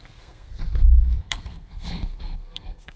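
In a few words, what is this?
gun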